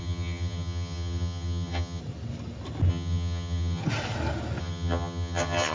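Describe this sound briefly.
A few sharp metal clicks and knocks from hand tools in the engine bay, mostly quiet between them.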